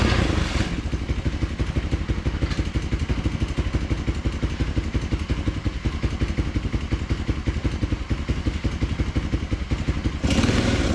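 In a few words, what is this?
ATV engine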